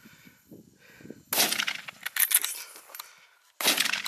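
Two gunshots about two seconds apart, each a sharp crack with a short echoing tail.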